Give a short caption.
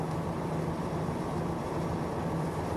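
Boat engine running steadily, heard from on board: a constant low hum over a wash of water and motion noise.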